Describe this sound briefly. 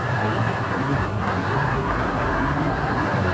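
Scania R620's V8 diesel running at raised revs to drive the hook lift's hydraulics while the hook arm sets a container down onto the trailer.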